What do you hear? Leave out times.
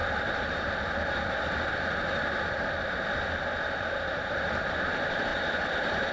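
Steady rushing noise of skiing downhill on groomed snow, the skis running over the snow and air rushing past the camera.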